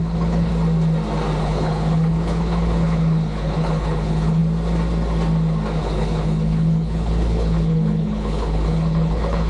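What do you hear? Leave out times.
Heavy earthmoving machine's engine running steadily at a constant speed, a strong low hum that holds throughout.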